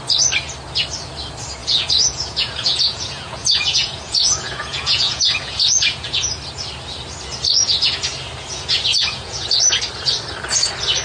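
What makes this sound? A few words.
bird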